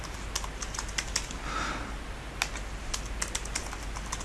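Computer keyboard being typed on: faint, irregular key clicks.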